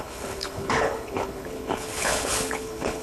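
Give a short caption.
Close chewing of raw goby sashimi wrapped in ripe young-radish (yeolmu) kimchi, with many small, irregular crunches as the soft, whole-chopped fish bones and the kimchi are bitten through.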